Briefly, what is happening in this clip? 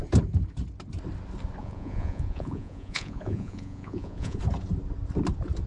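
Knocks, taps and clicks of fishing gear being handled in a kayak: a rod and spinning reel bumping the plastic hull, over a steady low rumble.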